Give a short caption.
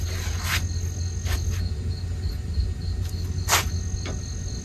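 Insects trilling: one steady, fast-pulsed high chirp.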